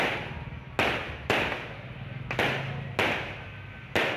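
Fireworks going off: about seven sharp bangs at uneven intervals, each trailing off briefly, with a falling whistle starting near the end.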